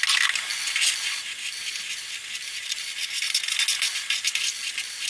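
Marker pen scratching on paper in quick, irregular strokes, with a dense flurry of strokes about a fraction of a second in.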